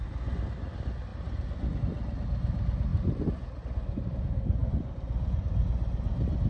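Harley-Davidson Road King Special's Milwaukee-Eight 114 V-twin engine idling.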